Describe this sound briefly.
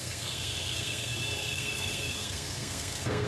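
Outdoor background noise.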